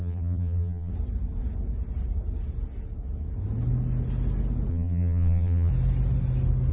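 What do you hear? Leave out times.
Car cabin rumble from engine and tyres while driving slowly over a rough dirt road.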